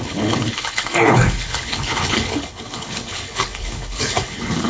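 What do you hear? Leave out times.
A blunt pocket knife sawing and scraping at plastic wrap and packing tape on a cardboard box, with irregular scratches, crinkles and small knocks.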